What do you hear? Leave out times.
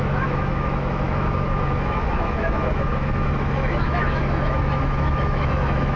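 Car ferry under way, its engine droning steadily with a constant low hum, and passengers talking in the background.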